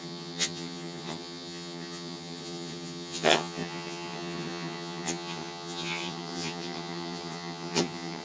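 Milk tea coming up to a simmer in a stainless steel saucepan on a gas stove: a faint steady hum with a few short clicks and soft pops as bubbles start to rise, the sharpest about three seconds in.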